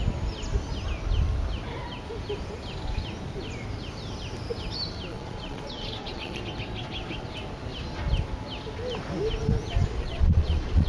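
A bird calling steadily in a rapid series of short, high, falling chirps, several a second, with a few low muffled thumps near the end.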